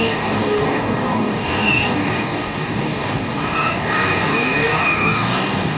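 Beach ambience: a steady wash of surf and wind, with a few high, drawn-out calls over it, the longest lasting about two seconds near the end.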